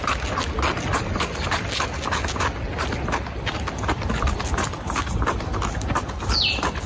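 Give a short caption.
A Cavalier King Charles Spaniel's paws, in booties, pattering on asphalt as it trots.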